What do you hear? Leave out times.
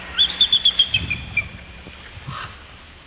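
Bald eagles calling: runs of high, thin piping notes, repeated many times over the first two-thirds. After a short lull, crows caw in quick series of short, hoarse calls.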